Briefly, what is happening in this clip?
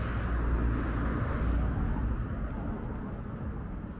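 A car driving past on the road.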